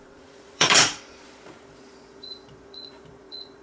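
A short, loud burst of noise about a second in, then three short high beeps about half a second apart as the cooktop's controls are set to medium heat, over a faint steady hum.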